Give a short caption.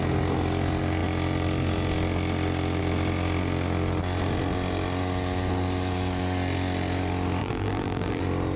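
3.5 hp two-stroke outboard motor running steadily.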